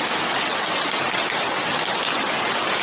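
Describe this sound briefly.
Steady rain falling.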